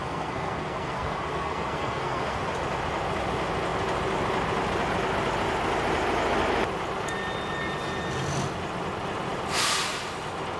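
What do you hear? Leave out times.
1934 Škoda 'Modrý šíp' M 274.0 motor railcar running toward the listener.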